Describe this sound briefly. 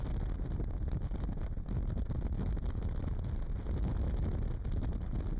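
Heavy, steady wind buffeting the microphone of a camera carried at speed over snow.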